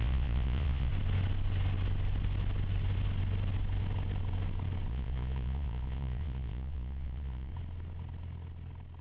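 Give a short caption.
A Cessna 152's four-cylinder Lycoming engine and propeller running steadily at low power, heard from inside the cockpit.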